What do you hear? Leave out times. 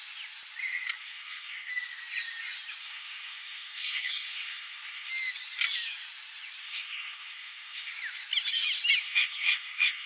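Wild birds chirping and calling in short, scattered phrases throughout, over a steady high-pitched hiss.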